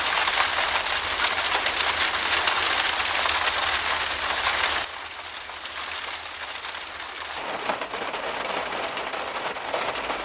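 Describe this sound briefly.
Heavy rain and floodwater, a steady rushing hiss with no voices.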